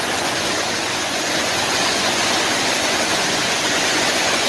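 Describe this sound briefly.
Heavy downpour, a steady dense hiss of rain, with motorbikes passing on the waterlogged road and tyres swishing through standing water.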